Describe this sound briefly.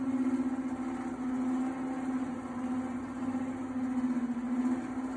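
A DIY truck-mounted crane's lift motor running with a loud, steady hum as it hoists a skid steer attachment.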